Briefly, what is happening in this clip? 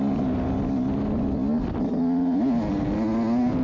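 Yamaha YZ125's two-stroke single-cylinder engine being ridden hard, revving up and down again and again as it is worked through the gears.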